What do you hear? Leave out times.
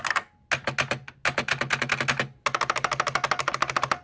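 Typing on a Unicomp buckling-spring mechanical keyboard.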